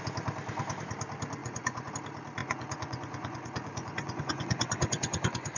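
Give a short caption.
Green stationary single-cylinder diesel engine of a new concrete mixer running, with fast, evenly spaced beats.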